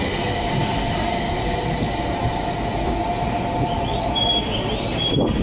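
E721-series electric train creeping into the platform and stopping, with a steady electric whine from its motors and brakes and a brief knock near the end.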